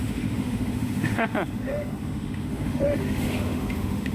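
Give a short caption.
An engine idling with a steady low rumble, with short bits of people's voices over it.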